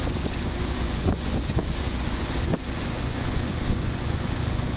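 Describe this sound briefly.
1998 Mitsubishi Eclipse Spyder GST's turbocharged four-cylinder engine heard from inside the cabin while driving, a steady low drone with road and wind noise.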